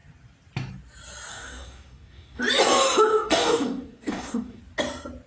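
A person coughing: one cough about half a second in, a longer, louder coughing fit about two and a half seconds in, then three short coughs near the end.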